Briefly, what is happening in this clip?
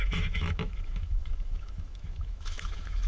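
Water splashing and sloshing against a boat hull as a hooked fish is brought to the surface and scooped into a landing net, over heavy wind rumble on the microphone.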